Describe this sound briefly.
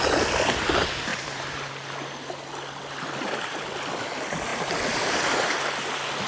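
Small waves washing and lapping at the shoreline in a steady surf noise that swells and eases.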